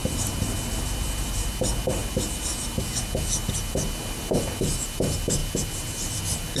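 Marker pen writing on a whiteboard: faint short strokes and taps of the pen tip as the letters are drawn, most of them from about one and a half seconds in.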